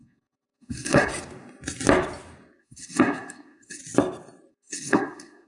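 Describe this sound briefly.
Chef's knife slicing peeled garlic cloves on a wooden cutting board.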